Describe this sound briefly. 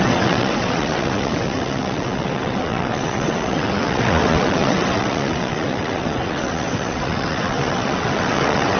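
Heavy seas breaking against a ship's side and washing across its deck.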